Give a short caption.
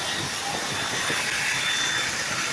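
Motorbikes and cars passing on a rain-soaked road, tyres hissing through the water.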